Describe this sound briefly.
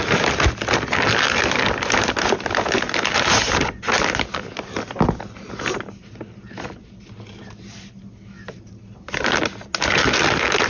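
Stiff embossed vacuum-sealer bag crinkling and crackling as it is handled and packed with pieces of pork back bone.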